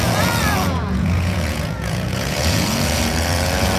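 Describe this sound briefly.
Several small-car demolition derby engines running and revving together, their pitch rising and falling continuously, with crowd voices mixed in.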